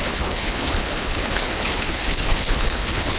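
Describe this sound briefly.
Small songbirds at a feeder giving rapid series of short, high chirps.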